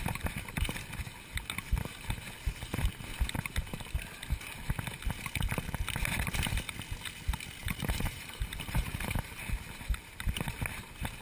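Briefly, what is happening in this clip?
Mountain bike ridden over a dirt singletrack: a low rumble of tyres rolling on the trail, broken by frequent irregular knocks and rattles as it hits bumps.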